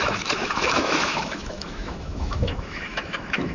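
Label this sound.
fish splash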